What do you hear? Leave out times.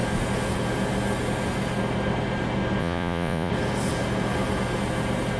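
Small wood lathe running steadily with a constant hum, while sandpaper held by hand against the spinning wooden pen blank adds a rushing hiss that comes and goes as it is pressed on and eased off.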